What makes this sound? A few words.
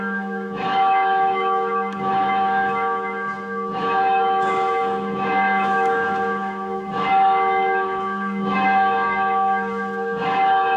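church bell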